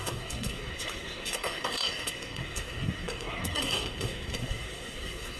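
Stainless steel railing tubes clinking and knocking as they are handled, a few separate light metallic strikes, the clearest about two seconds in and just before four seconds, over a faint low hum.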